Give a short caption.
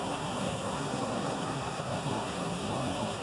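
Waterfall's rushing water.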